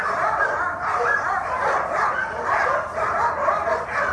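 Many sled dogs barking and yipping at once, a constant overlapping din of excited voices with no let-up.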